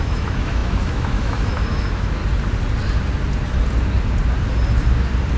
Gdańsk, Polska - Kunszt Wodny 1
Dźwięk nagrany podczas Pikniku realizowanego przez Instytut Kultury Miejskiej przy Kunszcie Wodnym